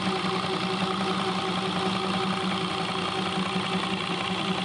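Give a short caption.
Workshop power tools running steadily.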